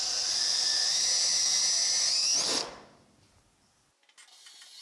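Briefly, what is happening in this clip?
Cordless drill boring 7/64-inch pilot holes through a sheet-metal weather-strip retainer into a steel door panel. It starts with a few short spurts.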